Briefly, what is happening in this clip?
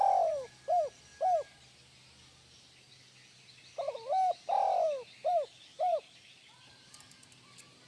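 Spotted dove cooing.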